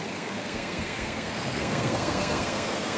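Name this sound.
ocean waves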